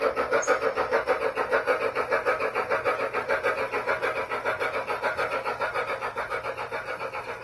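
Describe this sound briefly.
Blunami BLU-4408 steam sound decoder in an Aristocraft C-16 G-scale locomotive, playing fast, even steam chuffing through the tender speaker.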